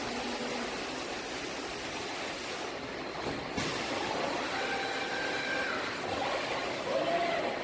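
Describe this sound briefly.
Running noise of an automated carton-packaging line: roller conveyors and robot arms working steadily.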